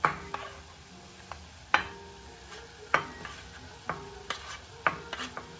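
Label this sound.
frying pan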